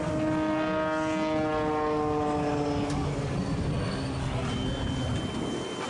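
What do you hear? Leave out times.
Propeller-driven aerobatic plane's piston engine droning in flight.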